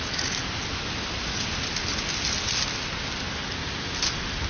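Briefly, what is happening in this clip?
Wind rumbling on the microphone, with dry plant stalks and dead leaves rustling and giving a few short crackles.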